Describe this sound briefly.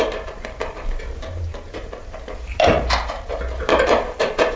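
Dry chalk lump crunching between teeth, close-miked: sharp crunchy bites and dense crackling chewing throughout, with several loud snapping bites.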